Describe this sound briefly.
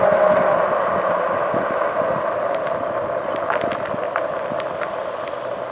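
Motor vehicle engine and road noise, steady and fading gradually.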